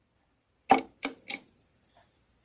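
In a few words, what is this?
sewing machine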